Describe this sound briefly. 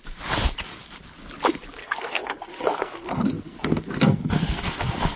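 Kayak paddling: the paddle blades dip and splash in the water.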